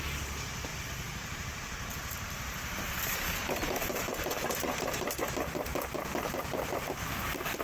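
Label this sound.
motorcycle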